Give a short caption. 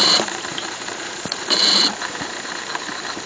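African pygmy hedgehogs mating.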